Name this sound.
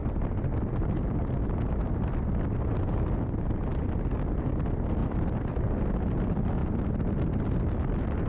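noise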